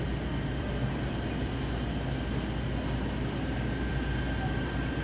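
Steady low hum of a supermarket's refrigerated display cases and ventilation, with a faint high whine running through it.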